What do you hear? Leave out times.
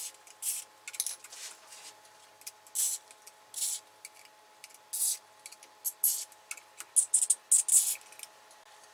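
A cleaning rag wiping and scrubbing the dirty metal housing of a portable band saw, in short irregular strokes. A faint steady hum runs underneath.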